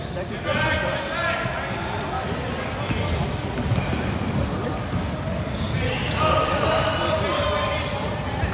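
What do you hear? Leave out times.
Youth basketball game in a gym: the ball bouncing and players' feet on the hardwood floor, with spectators' voices echoing in the hall.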